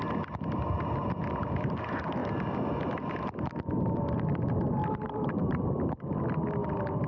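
Sur-Ron X electric dirt bike riding on a wet road in heavy rain: a steady electric motor whine that drifts slightly in pitch, under the hiss of wind, rain and tyre spray. The sound dips briefly three times.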